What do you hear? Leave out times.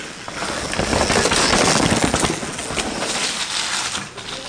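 A mountain bike riding over rough, rocky trail.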